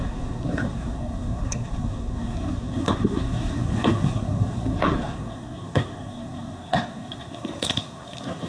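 A series of six sharp knocks or cracks, roughly a second apart, beginning about two and a half seconds in, followed by a few fainter clicks near the end. Under them is a low steady rumble that stops about two-thirds of the way through.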